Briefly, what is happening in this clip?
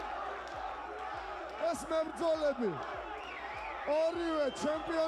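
A man's voice announcing through a handheld microphone in long, drawn-out phrases, over crowd hubbub in a large hall.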